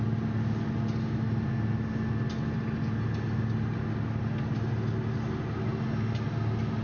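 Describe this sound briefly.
Diesel engines of an asphalt paver and the dump truck feeding it running steadily, a constant low hum with scattered faint clicks.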